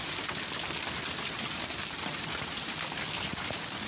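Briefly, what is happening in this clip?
Hail and heavy rain pelting a wooden deck and a glass-top patio table: a steady, dense hiss of rain with many sharp clicks of hailstones striking.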